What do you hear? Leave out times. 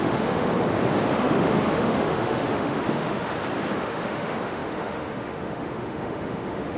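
Ocean surf.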